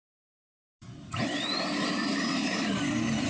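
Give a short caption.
Silence.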